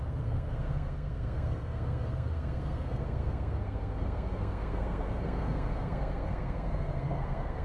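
2020 Harley-Davidson Heritage Softail's Milwaukee-Eight V-twin running steadily at cruising speed, its exhaust note echoing off the walls of a rock road tunnel.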